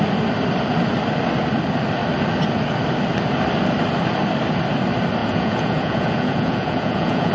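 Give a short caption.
Propane torch burning with a steady rushing flame noise.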